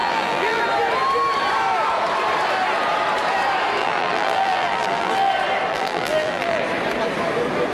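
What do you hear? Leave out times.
Arena crowd cheering and shouting support for a fighter, many high-pitched voices calling out over one another without a break.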